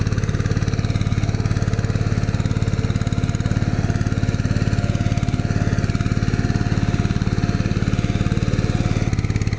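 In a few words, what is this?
engine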